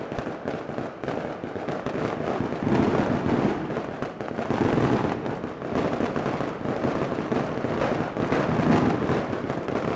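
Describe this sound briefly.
Daytime fireworks barrage: a dense, continuous rapid crackle of firecrackers and small aerial bursts.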